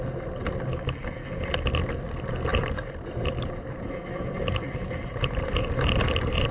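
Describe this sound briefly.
Mountain bike ridden along a dirt forest trail: a steady rumbling noise of riding with sharp rattles and clicks from the bike over bumps, getting louder as the pace picks up.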